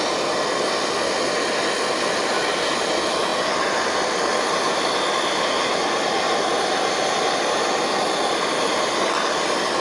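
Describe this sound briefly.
MSR Dragonfly white-gas stove burner running at full flame with a loud, steady roar that holds even throughout, heating a pot of water close to the boil.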